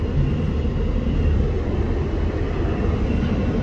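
Steady low rumble of road and engine noise heard inside the cabin of a moving car.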